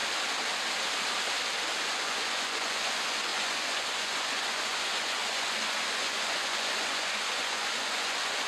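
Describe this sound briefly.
Small waterfall pouring down a dark rock face into a shallow pool: a steady, hissing splash of falling water with little low rumble.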